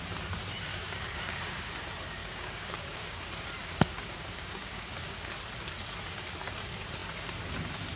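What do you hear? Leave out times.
Steady rain falling on foliage, an even hiss with scattered sharp clicks of single drops.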